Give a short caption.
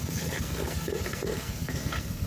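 Onion, garlic, ginger and freshly added ground spices sizzling in hot mustard oil in a clay cooking pot, a steady hiss over a low rumble.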